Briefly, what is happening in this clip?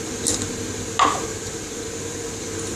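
A metal teaspoon clinking and tapping against glass jars while instant coffee is spooned out: several short sharp clinks.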